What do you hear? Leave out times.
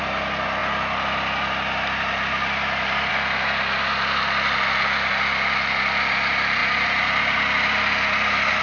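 2021 Can-Am Spyder F3 Limited's Rotax 1330 ACE inline three-cylinder engine idling steadily.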